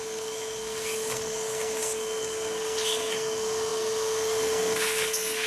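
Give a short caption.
Bee vacuum motor running with a steady whine as honeybees are sucked off a piece of comb through the hose, with short rushes of air at the nozzle.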